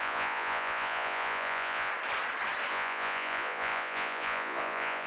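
A large audience applauding: many hands clapping steadily together.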